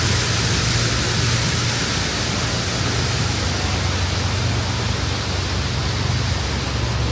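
Steady rushing of water from a cascading fountain, its hiss growing fainter through the second half as it falls behind, over a steady low rumble.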